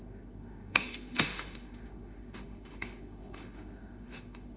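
Pen tip and fingernails picking at and peeling the protective film off a plastic paint palette: faint scratchy ticks and crinkles, with two sharper clicks about a second in.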